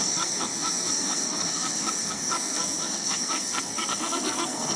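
Wildlife ambience: a steady high-pitched drone with a rapid series of short, evenly repeated calls, about three or four a second, over a continuous rustling hiss.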